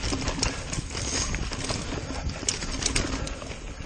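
Niner RIP 9 mountain bike rattling and clattering over rough trail at speed, with many quick sharp clicks over a steady low rumble of tyres and wind on the microphone.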